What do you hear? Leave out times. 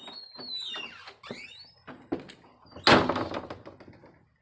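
A door creaking on its hinges with squeaky falling squeals.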